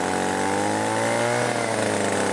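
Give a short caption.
Small two-stroke engine of a homemade 12 V generator running under charging load, directly coupled to an alternator.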